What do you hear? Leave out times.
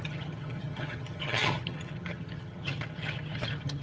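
Zipper on a soft carrying case being pulled open in several short scratchy strokes.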